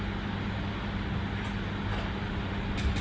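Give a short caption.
Steady low hum over an even hiss: room and recording noise.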